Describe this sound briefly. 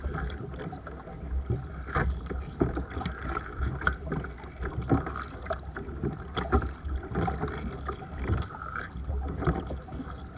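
Seabird Discovery kayak being paddled.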